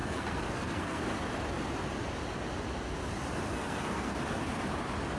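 Steady wash of surf on a sandy beach, with wind rumbling on the microphone.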